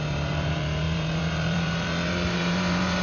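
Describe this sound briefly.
Isuzu Panther's diesel engine in runaway, screaming at a fixed, unchanging high pitch while it pours out white smoke.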